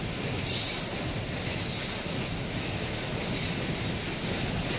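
Container flatcars of a long freight train rolling past close by: a steady rumble of steel wheels on the rails, with brief high squeals from the wheels a few times.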